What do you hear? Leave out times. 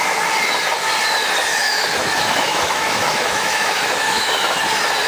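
Container flat wagons of a Freightliner intermodal freight train rolling past at speed: a loud, steady rush of wheel-on-rail noise with high ringing and whining tones from the wheels.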